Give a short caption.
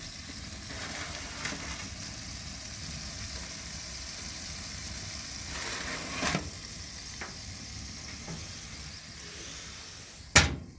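Steady sizzling from a tray of anchovies baking in a wood-fired cookstove oven, broken by a few knocks.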